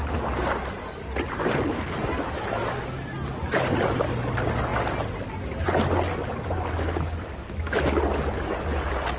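Dragon boat paddle strokes in pool water: the blade catches and pulls through with a splash about every two seconds, five strokes in all, over a low rumble of wind on the microphone.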